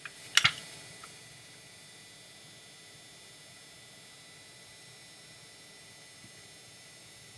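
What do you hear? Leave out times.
A passport booklet being handled and its pages turned.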